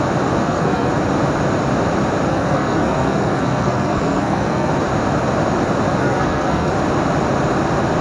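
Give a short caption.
Steady noise of an ATR 42-500's twin turboprop engines, propellers and airflow heard inside the cockpit, an even rushing drone with faint steady tones and no changes.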